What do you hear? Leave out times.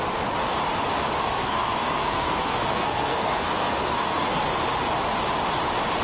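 Steady, loud rush of wind and engine noise inside the cargo hold of a military transport aircraft flying with its rear ramp open.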